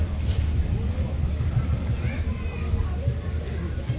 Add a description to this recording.
at the bathing spot, an der badestelle des ziegeleiparks mildenberg; recorded in occasion of the 2015th chaos communication camp, aufgenommen ebenda